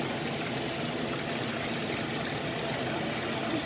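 Steady sizzling of mackerel steaks frying in oil in a pan, with a brief louder sound near the end.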